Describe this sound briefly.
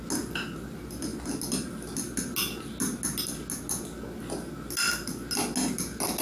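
A metal spoon stirring a banana, egg and oat-bran batter in a glass bowl, with irregular clinks and scrapes against the glass.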